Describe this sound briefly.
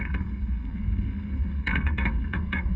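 Wind buffeting the microphone aboard a sailboat heeled under sail.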